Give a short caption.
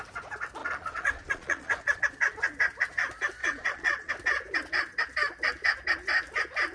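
A flock of chukar partridges calling.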